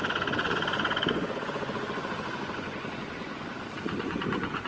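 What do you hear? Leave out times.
Several two-wheel walking tractors with single-cylinder diesel engines running under load as they pull trailers through mud, a rapid, even knocking beat.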